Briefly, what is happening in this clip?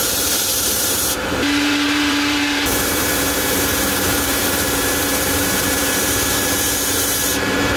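Sandblasting in an abrasive blast cabinet: the nozzle hisses steadily as grit is blasted onto a small metal part of an electric fire bell, cleaning it back to bare metal. The blast breaks off briefly several times, and a steady hum runs beneath.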